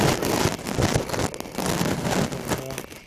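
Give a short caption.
Dense crackling and rubbing noise close to the microphone, full of sharp clicks, as from handling of the recording device.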